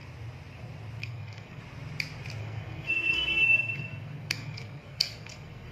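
Handheld stapler-style mini sewing machine being pressed through cloth, one stitch per press, giving several sharp clicks at uneven spacing. About three seconds in, a buzzing tone sounds for about a second, the loudest thing here.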